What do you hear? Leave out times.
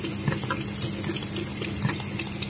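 Thin stream of water running from a sink tap, with faint, irregular clicks of a cat lapping at the stream and mouthing the spout.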